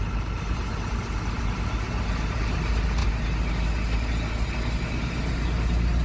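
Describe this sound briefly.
A truck's engine running steadily under way with road noise, heard from inside the cab.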